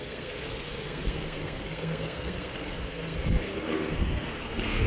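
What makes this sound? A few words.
RC helicopter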